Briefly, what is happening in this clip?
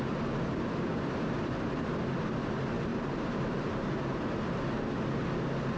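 Steady, even drone of a ship's machinery heard on deck, with a faint low hum running through it.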